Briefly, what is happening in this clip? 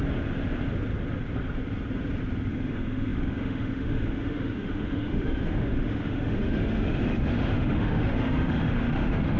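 Kawasaki KLE 500 parallel-twin engine running at a steady cruising pace on a loose gravel track, with wind rumble on the microphone and road noise from the stones.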